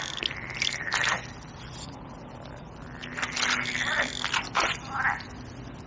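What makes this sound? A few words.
birds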